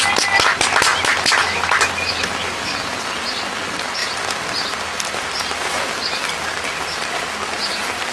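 A small group of people clapping, sharp separate claps about four or five a second, stopping about one and a half seconds in. After that a steady outdoor hiss with faint scattered bird chirps.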